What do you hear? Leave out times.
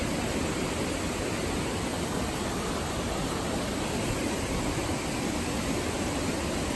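Whitewater creek rushing and cascading over rocks.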